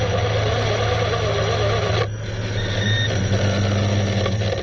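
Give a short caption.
Steady low machine hum with a higher wavering whine, heard underwater.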